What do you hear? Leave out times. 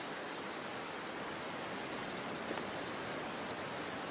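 A steady, high-pitched insect chorus that dips briefly a few times, over wind noise on the microphone.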